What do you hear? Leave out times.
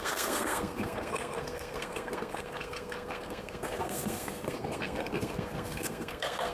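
Close-miked eating.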